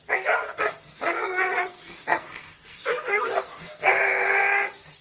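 A dog barking in a series of short, separate calls, with one longer drawn-out call about three and a half seconds in.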